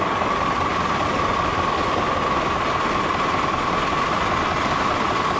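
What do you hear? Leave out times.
Miniature ride-on train running on its track, a steady continuous running noise.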